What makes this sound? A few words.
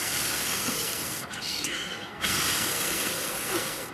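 blowing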